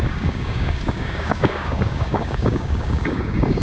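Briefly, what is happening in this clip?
Wind buffeting the microphone on a moving boat, with water knocking against the hull.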